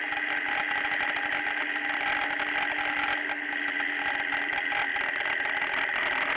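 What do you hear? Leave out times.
Motorcycle riding at road speed, heard from a camera mounted on the bike: a steady engine drone mixed with heavy wind and road rush.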